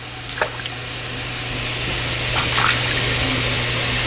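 Water splashing as a baby slaps the water in a plastic baby tub, over the steady rush of a running kitchen faucet; the sound grows slowly louder, with a few sharper slaps.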